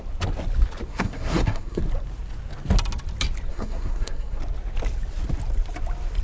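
Wind rumbling on the microphone aboard a bass boat in choppy water, with water slapping the hull and scattered short knocks.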